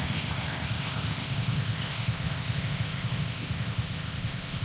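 Steady, unbroken high-pitched drone of insects in the trees, over a low steady rumble.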